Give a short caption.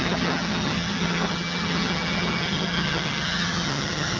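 Motorcycle engine running under changing throttle.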